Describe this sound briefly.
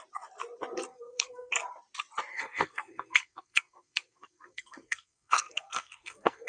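Close-miked chewing and wet mouth sounds of a man eating spiced fried rice by hand, with many sharp, irregular clicks and smacks.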